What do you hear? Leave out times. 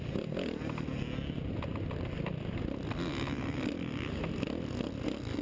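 50cc two-stroke motocross bike engine revving up and down as the rider works the throttle through corners and straights, heard close from a helmet-mounted camera with a steady rush of noise under it.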